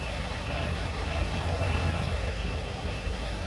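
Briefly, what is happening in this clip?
Back-up alarm on heavy earthmoving equipment beeping steadily over a running diesel engine.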